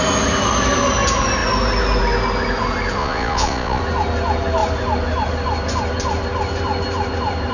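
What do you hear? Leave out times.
Diesel locomotive going by close.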